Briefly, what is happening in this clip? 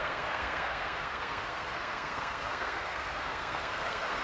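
Water rushing steadily down a foaming cascade channel, an even rushing noise.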